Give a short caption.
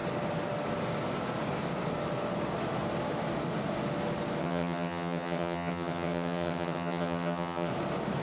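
Two-colour roll-fed plastic film printing machine running at speed: a loud, steady mechanical drone with a constant low hum as the film runs over the rollers.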